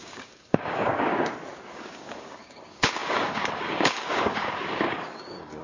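Shotgun shots from duck hunters firing at teal: one about a second in, then two or three more in quick succession around the middle.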